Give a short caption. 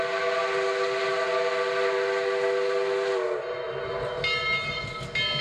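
Multi-chime train whistle sounding a long chord blast.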